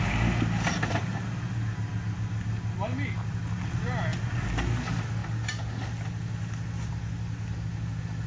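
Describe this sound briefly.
Jeep engine idling steadily while the Jeep sits on rocks.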